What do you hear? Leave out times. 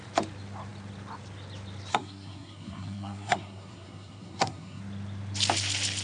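Kitchen knife chopping a cucumber on a wooden cutting board.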